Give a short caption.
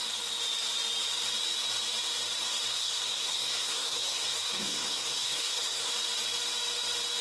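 Parrot AR.Drone quadcopter's four geared electric motors and propellers running, a steady high whine.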